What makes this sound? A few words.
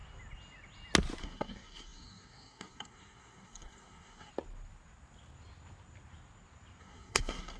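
axe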